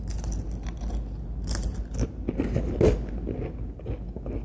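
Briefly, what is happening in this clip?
Biting and chewing a Pringles potato crisp in the mouth: crisp, crackly crunching with a few sharp loud cracks.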